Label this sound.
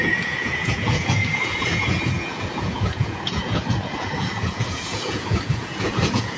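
light-rail train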